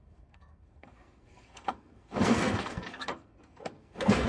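Two pulls on the recoil starter of a 5 hp Tecumseh snowblower engine, about two seconds apart, each a rough rasp of rope and cranking lasting about a second. The engine does not catch on either pull.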